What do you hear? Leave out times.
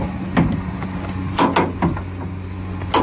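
Hands working at the hood trim clips on the underside of a Dodge Sprinter's steel hood: a series of sharp clicks and knocks.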